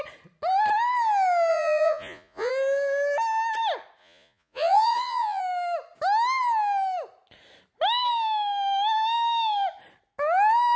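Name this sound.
crying voice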